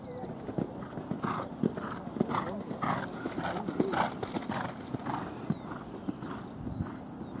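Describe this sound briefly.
A horse's hooves beating on an arena surface in a canter, a quick repeated rhythm of hoofbeats.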